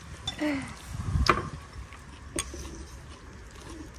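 Eel soup being served from a clay hot pot with a metal ladle: two sharp clinks of the ladle on crockery about a second apart, with a faint hiss between them.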